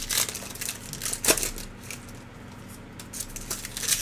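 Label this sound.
card pack wrapper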